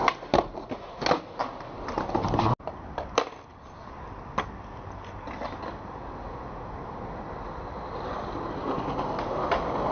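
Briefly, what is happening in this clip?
Skateboard wheels rolling over sidewalk and asphalt.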